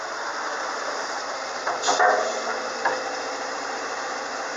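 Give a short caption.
Diesel engine of a Komatsu PW150ES wheeled excavator running steadily as the machine slews and moves.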